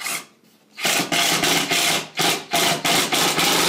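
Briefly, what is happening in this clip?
Cordless 14.4-volt impact driver sinking a drywall screw into the panel. It starts with a few short, quieter bursts.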